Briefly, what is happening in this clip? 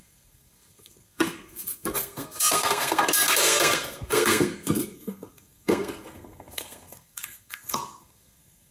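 Plastic piping bag crinkling and crackling as it is squeezed by hand, pressing soft clay out onto slime. The sound comes in two longer stretches, with short bursts between them.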